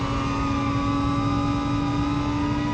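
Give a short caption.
FPV quadcopter motors and propellers whining steadily in flight, a constant hum with a fainter higher tone that drifts slightly in pitch with throttle.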